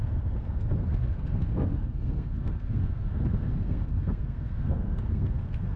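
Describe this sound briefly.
Wind buffeting the microphone of a camera riding along on a moving bicycle, a steady low rumble, with scattered light ticks and rattles through it.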